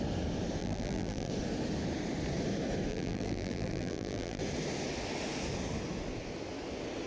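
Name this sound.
ocean surf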